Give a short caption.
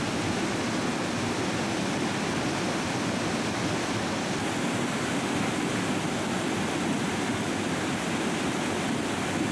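Debris flow surging down a channel in loose moraine: a steady, loud rush of muddy water carrying gravel and boulders.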